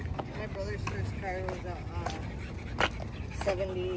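Outdoor background of distant voices over a low steady rumble, with a few short wavering pitched sounds and a sharp click about three seconds in.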